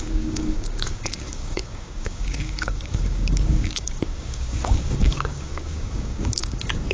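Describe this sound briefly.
Close-miked crackling and soft clicking as strands of wig hair are rubbed against a fuzzy microphone cover.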